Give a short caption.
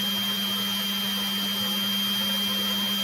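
Bee vacuum running steadily on gentle suction, air rushing through a corrugated hose as honeybees from a swarm are drawn in. It gives a steady low hum with a thin high whine over the rush of air.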